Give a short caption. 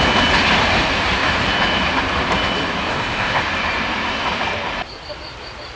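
Railway passenger coaches rolling past and away along the track, wheels clattering and rumbling as the sound slowly fades.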